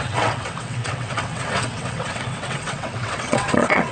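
Kitchen knife scraping scales off a fish on a wet stone floor in short repeated strokes, then a few louder knocks near the end as the knife is set down. A steady low hum runs underneath.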